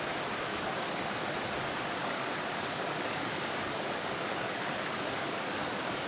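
Waterfall and rocky forest stream: water cascading over rocks in a steady, even rush.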